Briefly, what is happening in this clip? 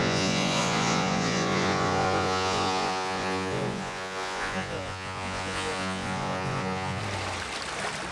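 Speedboat engine running hard, its pitch rising and falling repeatedly as the boat speeds past and turns, with voices over it.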